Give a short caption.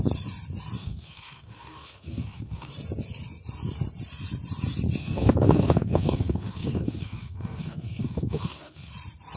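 A butter knife's steel blade being stroked back and forth on a cheap whetstone wetted with a sewing-oil and water mixture.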